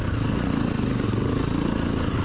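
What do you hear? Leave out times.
KTM enduro dirt bike's engine running under throttle on a rocky trail, with rocks and parts clattering.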